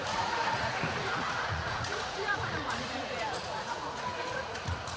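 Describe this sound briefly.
Busy badminton hall: many voices talking and calling, echoing in the large hall, with scattered sharp knocks of rackets hitting shuttlecocks.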